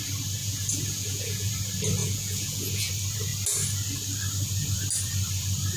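Metal fork clinking against a ceramic plate while beef pieces are handled: four light clinks, the third the loudest, over a steady low hum and hiss.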